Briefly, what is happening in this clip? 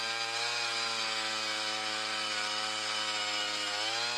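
Gas-powered ice auger's engine running hard as its bit bores into lake ice.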